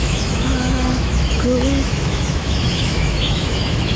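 Small birds chirping in the trees, many quick high notes throughout, over a steady low rumble. Two short low coo-like notes come about one and two seconds in.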